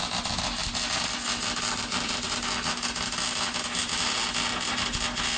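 MIG welder laying a bead on sheet steel, where the new heater channel lip meets the crossmember: a steady, dense crackling sizzle from the arc that starts abruptly, with a faint steady low hum beneath it.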